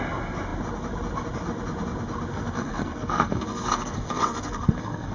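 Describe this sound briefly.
Staedtler Lumograph graphite pencil shading on drawing paper: a faint, dry scratching of short strokes as dark background tone is laid in.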